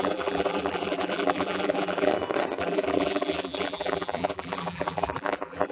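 Fireworks going off: a dense, continuous crackling from sparking fountains and aerial bursts, easing a little about four and a half seconds in.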